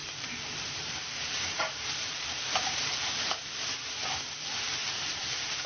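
Sliced onions, green chilli and ginger sizzling in coconut oil in a frying pan, sautéing, while a wooden spatula stirs them. The spatula gives a few short knocks and scrapes against the pan.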